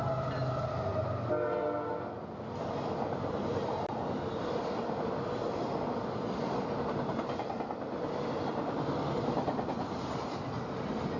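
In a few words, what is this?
freight train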